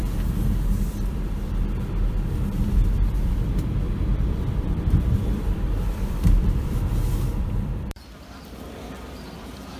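Steady low rumble that cuts off suddenly about seven and a half seconds in, leaving a much quieter background.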